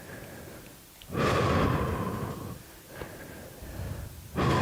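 A person's slow, deep breaths picked up close on a headset microphone: two long breaths about three seconds apart, each starting strong and tailing off, as controlled breathing through a stretch.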